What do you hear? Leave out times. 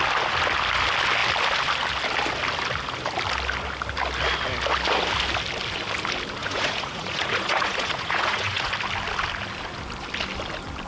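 Water splashing and sloshing as people wade through a shallow pond drawing a seine net, swelling and easing unevenly with a few sharper splashes.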